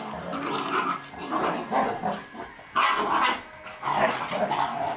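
Spinone Italiano dogs barking in play, a run of irregular barks with some growling, loudest about three seconds in and again a second later.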